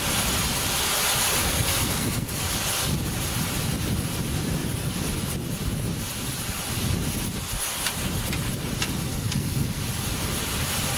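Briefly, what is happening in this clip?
Fowler BB1 steam ploughing engine hissing steam.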